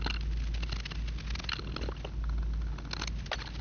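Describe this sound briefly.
Small aluminium lathe parts, the carriage and cross-slide of a Taig mini lathe, being handled and wiped with a shop towel: scattered sharp clicks and light metal knocks with short stretches of rubbing between, over a steady low hum.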